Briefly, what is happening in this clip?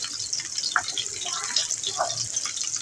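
Oil sizzling and crackling gently in a frying pan around bell pepper rings on a low flame, with a few soft sounds of a spoon pressing chicken mince filling into the rings.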